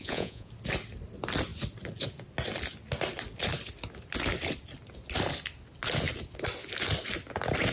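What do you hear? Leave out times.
Slime handled by hand: quiet squishing and stretching.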